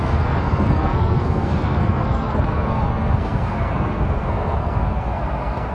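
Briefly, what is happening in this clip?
Wind noise on the microphone and tyre noise from a bicycle riding along a paved trail, a steady low rumble.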